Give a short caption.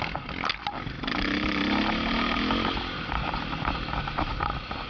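KTM enduro dirt bike engine running under constantly changing throttle on rough trail, heard from the rider's helmet camera.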